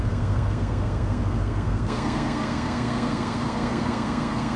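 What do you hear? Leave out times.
Class 170 Turbostar diesel multiple unit idling, a steady engine drone.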